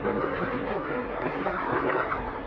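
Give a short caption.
Seawater sloshing and lapping around a speckled trout held in the water by hand to revive it before release.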